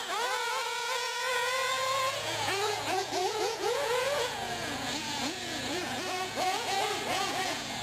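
1/8-scale nitro R/C buggies' small glow engines running around a dirt track, high-pitched: one long rising pull for about two seconds, then rapid up-and-down revving for the rest.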